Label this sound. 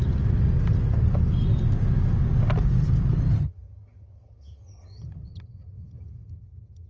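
vehicle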